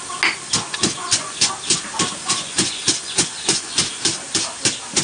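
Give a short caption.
A pestle pounding in a stone mortar.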